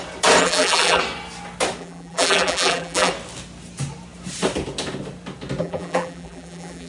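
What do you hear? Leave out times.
Kitchen clatter of cookware and kitchen fittings being handled.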